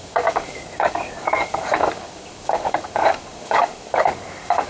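Knife blade scraping and clicking against the bottom of a metal mess tin in a dozen or so short, irregular strokes, as a burger stuck to the tin is prised loose.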